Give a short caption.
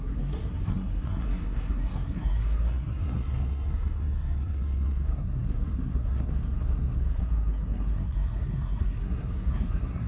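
Truck driving.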